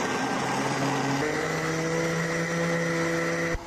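Electric countertop blender running, whirring as it blends mango pieces with milk and sugar into juice. About one and a half seconds in, its motor pitch steps up and holds steady, and the sound changes abruptly near the end.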